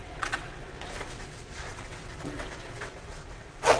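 A urine stream splashing into a porcelain urinal over a steady low room hum, with a sharp loud knock just before the end.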